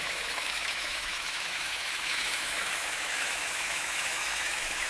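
Chunks of raw lamb sizzling as they hit hot sunflower oil in a frying pan to sear: a steady hiss that starts as the meat goes in and holds evenly.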